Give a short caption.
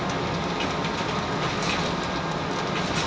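Scania N94UD double-decker bus under way, heard from the upper deck: the steady drone of its 9-litre five-cylinder diesel and road noise, with frequent rattles from the body and fittings.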